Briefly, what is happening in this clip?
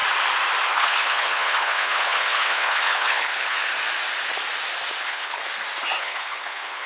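Water of a rocky mountain stream running over stone slabs and small cascades: a steady rush of flowing water.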